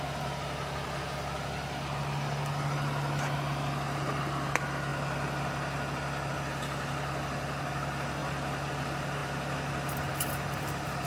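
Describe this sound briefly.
A vehicle engine idling steadily, with a few light clicks over it.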